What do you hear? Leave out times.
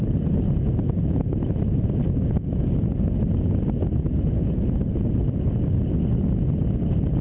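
Steady, loud wind rushing over a hang glider's keel-mounted camera microphone in free flight, a deep rumbling buffet with no pauses.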